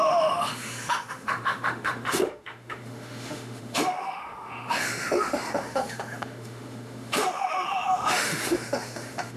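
A man laughing and grunting, with three sharp whacks, about two, three and a half and seven seconds in, as a machete blade strikes a cardboard box.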